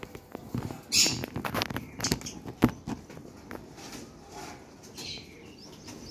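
Pet budgerigars chirping in their cage: one falling call midway and a quick run of short high chirps near the end, among scattered clicks and knocks and a brief rustle about half a second in.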